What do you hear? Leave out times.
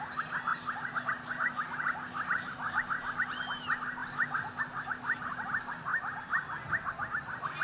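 Outdoor wildlife ambience: a dense, fast-pulsing chorus of calling animals runs steadily throughout.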